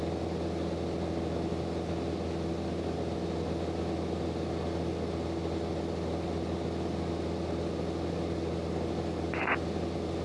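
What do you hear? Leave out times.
Grumman AA5B Tiger's Lycoming four-cylinder engine and propeller droning steadily at cruise power, heard from inside the cockpit.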